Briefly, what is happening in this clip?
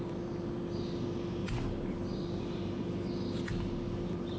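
Angle grinder running against a cow's hoof horn.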